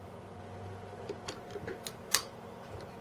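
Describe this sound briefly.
Sharp clicks and taps of hard plastic and metal as a USB wall power adapter is set between the jaws of a small bench vise and the vise is worked.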